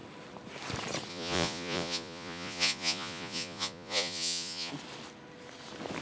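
Clothing rustle and tackle-handling noise as an angler works his rig and pushes a long fishing pole out over the water. A few sharp clicks come about two and a half seconds in and again a second or so later.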